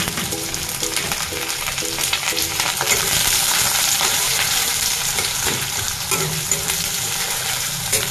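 Chopped onions sizzling in hot oil in a kadhai, stirred with a steel spatula that scrapes and taps against the pan in sharp ticks over the steady hiss.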